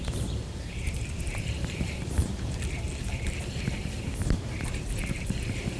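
A distant animal chorus calling in a steady pulsing rhythm over a low outdoor hiss, with a single sharp click about four seconds in.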